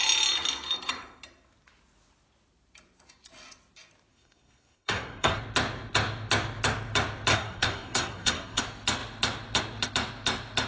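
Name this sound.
hammer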